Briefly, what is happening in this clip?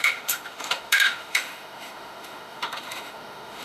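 Scattered, irregular light metallic clicks and taps as a throttle cable and its wire end are worked into the carburetor linkage of a garden tractor's small engine, which is not running.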